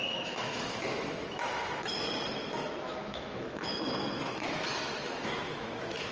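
Badminton rally in a large echoing sports hall: several sharp racket strikes on the shuttlecock, with short high-pitched squeaks of court shoes on the floor and voices in the background.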